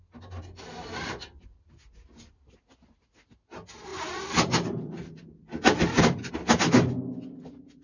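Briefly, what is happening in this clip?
Steel scuttle panel on a classic Mini being worked into place against the car's bulkhead.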